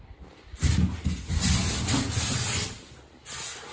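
Plastic-wrapped packaging rustling against a cardboard box while the parts are handled. The rustle runs for about two seconds from about a second in, with a brief quieter rustle near the end.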